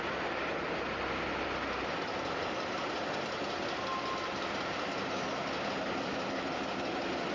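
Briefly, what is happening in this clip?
Steady, dense machinery din of a factory assembly floor.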